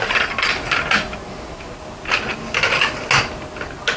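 Tripod legs being collapsed: the buckle-style leg locks clicking open and the telescoping leg sections sliding down. The sound comes in two bursts of clicks and rattles, about a second each, the second starting a little after two seconds in, each ending in a sharper knock.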